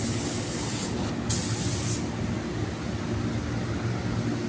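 Steady hissing background noise with a low hum underneath, and one short click near the end.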